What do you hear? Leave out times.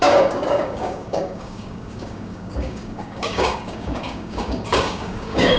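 A cooking spoon stirring meat in a metal pot on the stove, scraping and knocking against the pot's sides and bottom in a string of irregular clinks.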